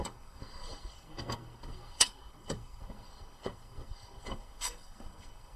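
A string of faint, sharp ticks or clicks, roughly two a second, one louder tick a little past two seconds in.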